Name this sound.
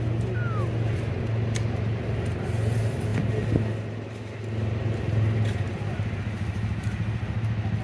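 engine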